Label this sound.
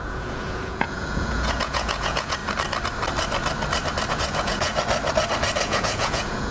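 grater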